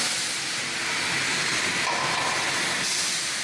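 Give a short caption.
Rotary beer bottle filling machine running.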